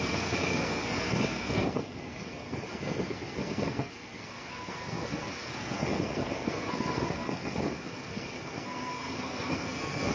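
Road noise and wind gusting on the microphone while riding along a concrete road, a little quieter for a couple of seconds after about one and a half seconds in.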